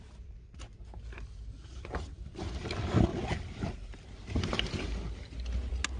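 Footsteps and scuffs on soil and loose stone rubble, with irregular clicks and a louder burst of movement about halfway through. Camera handling and a low rumble of wind on the microphone run underneath.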